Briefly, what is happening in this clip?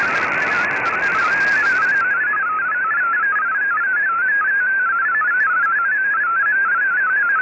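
MFSK digital-text signal from a shortwave broadcast, played through an Icom IC-R8600 receiver in AM: a rapid, steady warble of stepping tones in the upper-middle pitch range. It sits over a hiss of shortwave band noise, with a few brief crackles.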